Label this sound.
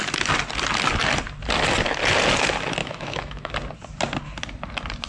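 plastic bag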